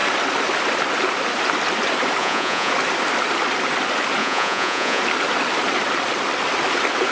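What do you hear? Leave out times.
A fast stream rushing over rocks, giving a steady, dense splashing.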